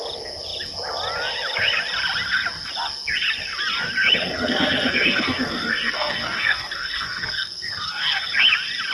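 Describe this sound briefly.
Night chorus of frogs and insects: many overlapping chirping calls rising and falling in pitch over a steady high-pitched insect drone, with a few lower calls mixed in.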